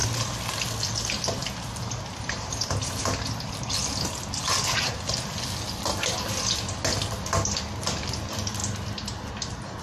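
Eggplant pieces deep-frying in hot oil in a wok: a steady sizzle with many scattered crackles and pops as the crisp pieces are scooped out with a wire mesh strainer.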